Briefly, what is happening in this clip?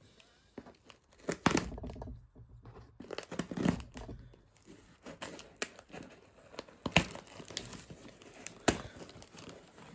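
Packing tape being peeled and ripped off a cardboard parcel by hand, in irregular tearing rips and crinkles with short pauses between them.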